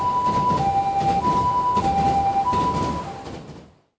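Japanese ambulance two-tone siren (pii-poo), alternating a high and a low note about every 0.6 s over a rough background noise, fading out near the end.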